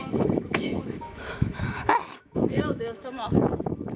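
Kicks landing on a Muay Thai kick shield held by a trainer: two sharp slaps about a second and a half apart, among voices and short vocal sounds.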